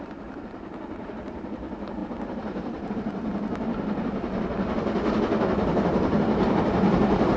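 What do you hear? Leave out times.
Steam-hauled train approaching and passing.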